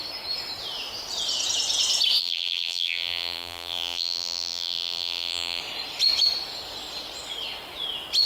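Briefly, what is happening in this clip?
Birds chirping and singing.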